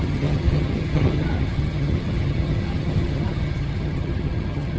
Songshan District, Taipei City - On the train